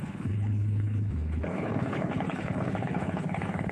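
Motor scooter engines running close by as scooters ride past. A deep low hum fills the first second or so, then from just under two seconds in a fast, even engine pulsing takes over.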